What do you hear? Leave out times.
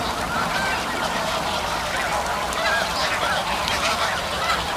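A flock of snow geese calling, a dense chorus of many overlapping honks that never lets up.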